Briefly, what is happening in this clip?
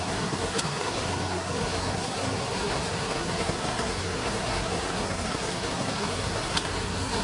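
Sealine SC29 motor cruiser's inboard engine running steadily at planing speed, a little over 20 knots: a constant engine drone under the steady rush of water and wind.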